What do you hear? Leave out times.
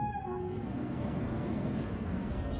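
Indian Railways electric locomotive and passenger coaches pulling slowly in past the platform, with a steady rumble of wheels on rails.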